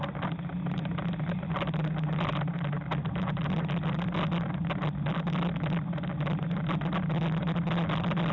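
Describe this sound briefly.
Wind buffeting the microphone of a camera on a moving bicycle, loud and rough, over a steady low hum.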